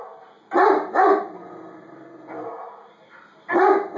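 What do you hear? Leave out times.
Great Dane barking loudly in quick bursts of two or three, over and over, with quieter barking in the gaps between bursts.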